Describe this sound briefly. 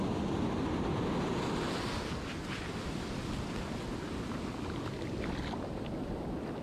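Surf washing up a sandy beach with wind buffeting the microphone.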